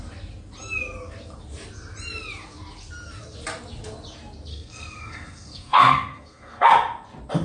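A puppy barks three times about five and a half seconds in, the first two loud and the third softer. Before that, faint high calls that fall in pitch come every second or so.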